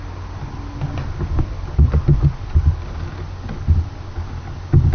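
Computer keystrokes and mouse clicks, heard as dull low thuds in a few quick clusters about two seconds in, then near four and five seconds, over a low steady hum.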